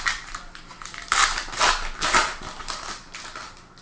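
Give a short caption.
A foil trading-card pack wrapper crinkling and tearing open by hand.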